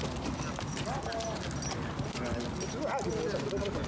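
A horse's hooves striking a sand arena as it moves under a rider, a series of soft irregular footfalls.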